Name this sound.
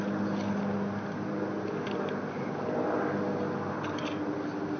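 engine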